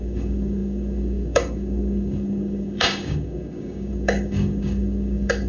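Toggle switch on a JR radio-control transmitter flipped through its positions: four sharp clicks, about a second and a half apart. The switch has been disabled, so the transmitter gives no voice announcement after the clicks.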